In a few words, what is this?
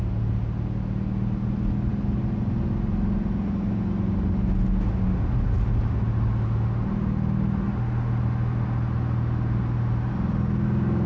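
SUV exhaust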